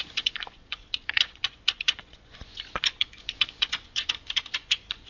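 Typing on a computer keyboard: quick, irregular key clicks, several a second.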